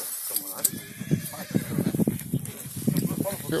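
A young horse whinnying, with hooves stamping and scuffling on the ground and men's voices around it.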